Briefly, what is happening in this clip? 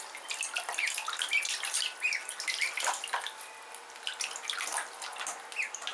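Khaki Campbell ducklings splashing and dabbling in shallow bathtub water: a steady patter of small, irregular splashes and drips.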